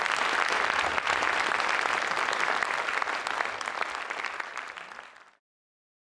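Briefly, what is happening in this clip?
Audience applauding.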